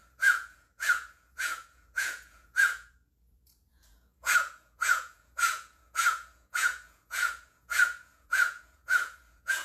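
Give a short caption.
O-mouthed breath of fire.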